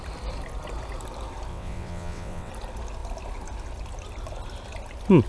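Water trickling steadily into a concrete fish pond, an even splashing hiss.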